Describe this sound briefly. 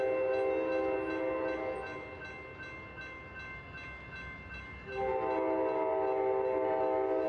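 Amtrak train led by two GE P42DC diesel locomotives blowing its Nathan K5LA air horn in several long blasts for a grade crossing, over a steady ringing crossing bell.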